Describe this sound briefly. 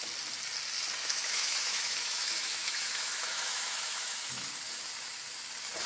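Pearl spot fish frying in hot oil in a non-stick pan, a steady sizzle throughout, with a few soft knocks of a wooden spatula as the fish are turned over.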